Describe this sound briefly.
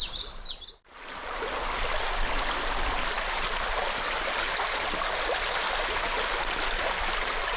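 A small bird chirps a quick run of high notes over faint water noise.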